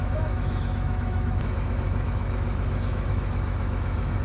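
Borewell drilling rig's heavy diesel engine running steadily under load, a constant low hum with a noisy rush over it.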